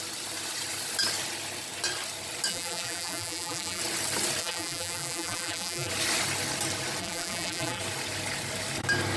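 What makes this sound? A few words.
frying food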